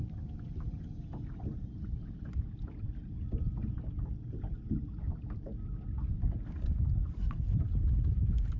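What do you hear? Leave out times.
Wind rumbling on the microphone aboard a small fishing boat, with scattered small knocks and clicks.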